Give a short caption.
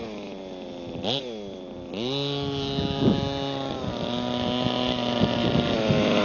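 Small two-stroke petrol engine of a large-scale RC buggy revving up and easing off again and again as it is driven, its pitch rising and falling in repeated sweeps.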